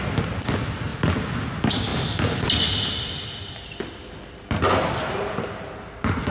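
Basketballs bouncing on a hardwood court at an uneven pace, each thud echoing around a large empty arena, with a few high sneaker squeaks in between.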